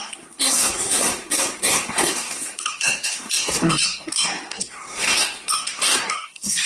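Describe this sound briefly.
Close-up eating sounds: chewing and slurping, with spoons and chopsticks clinking against bowls and plates in quick irregular clicks.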